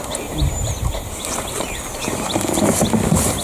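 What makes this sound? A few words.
voice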